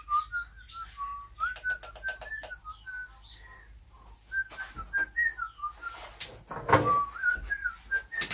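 A person whistling a wandering tune, with light clicks and knocks of handling, a quick run of clicks about two seconds in and one louder knock about seven seconds in.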